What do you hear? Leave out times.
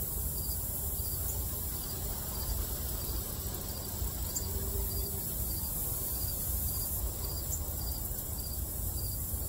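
Insect chirping steadily.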